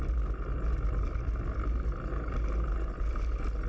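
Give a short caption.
Steady wind rush and rumble on a GoPro Hero3's microphone mounted on a moving bicycle, with the rolling tyres' road noise underneath.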